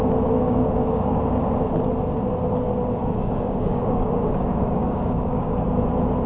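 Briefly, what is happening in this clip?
1992 MAN SL 202 city bus driving, heard from inside the passenger cabin: the diesel engine and drivetrain running steadily with a few even tones over tyre and road noise.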